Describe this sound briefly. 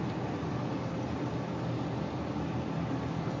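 Steady rushing noise with a faint low hum, unchanging throughout.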